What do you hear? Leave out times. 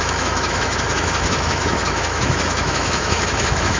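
Diesel engine driving a new tube well's pump, running steadily while the well pumps water.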